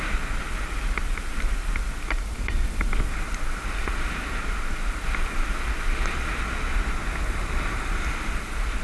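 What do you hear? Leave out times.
Wind buffeting a helmet-mounted GoPro's microphone while riding a road bike, a steady low rumble with rushing hiss from the ride.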